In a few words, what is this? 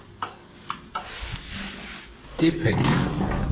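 door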